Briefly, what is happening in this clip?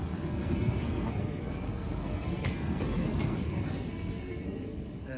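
Vy Class 69 electric multiple unit pulling into the station and passing close by.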